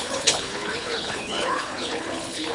paris, ecole rue tardieu
enregisté lor du tournage pigalle la nuit
France métropolitaine, European Union